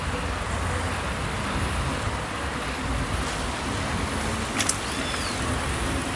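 Steady low rumble of road traffic, with a faint click and a short chirp about four and a half seconds in.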